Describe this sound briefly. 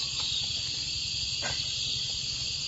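Steady high-pitched chorus of insects.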